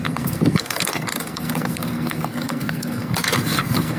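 Plastic packaging being pulled off a roll of fabric car seat covers and the covers unfolded: a run of sharp crinkles and snaps, loudest about a second in and again past the three-second mark. A steady low hum runs underneath.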